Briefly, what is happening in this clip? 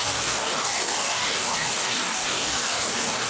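Floodwater rushing fast along a street and over the kerb in heavy rain: a steady, even rush of water.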